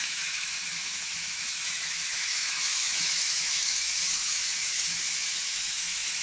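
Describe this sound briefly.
Pork slices in miso sauce sizzling in a frying pan: a steady frying hiss as the sauce bubbles around the meat.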